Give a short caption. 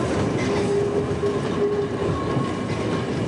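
A steam locomotive's whistle gives a short toot.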